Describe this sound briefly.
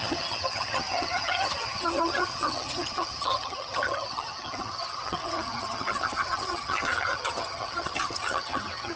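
A flock of chickens clucking and chirping, many short overlapping calls from hens, roosters and young birds.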